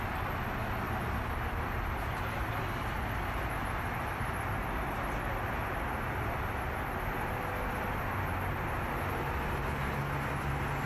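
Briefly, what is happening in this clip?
Steady noise of road traffic going past.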